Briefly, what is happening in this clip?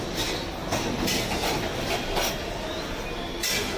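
Kitchen clatter: a few scattered light clicks and knocks of utensils being handled at the stove.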